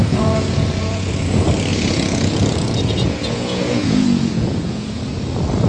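Traffic noise heard on the move: motorcycle engines running with steady road and wind noise, one engine's pitch falling about three and a half seconds in.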